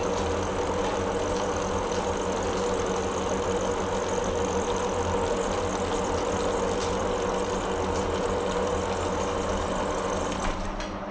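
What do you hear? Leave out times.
Monarch engine lathe taking a turning cut in 1018 cold-rolled steel with flood coolant pouring on the cut.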